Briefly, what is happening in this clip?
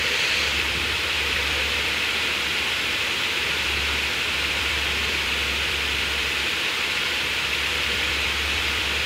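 Steady background hiss, with a low hum underneath that cuts out briefly now and then.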